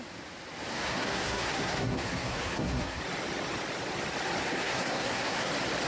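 Storm wind and driving rain: a loud, even rushing noise with wind buffeting the microphone. It swells about a second in, with two heavier low gusts about two and three seconds in.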